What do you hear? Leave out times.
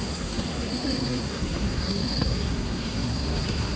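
Insects calling.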